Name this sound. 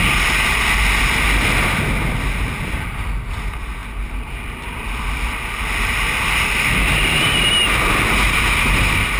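wind noise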